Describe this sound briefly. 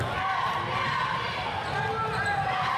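Basketball game in a gym: sneakers squeaking on the hardwood court and a ball bouncing, over spectators talking in the stands.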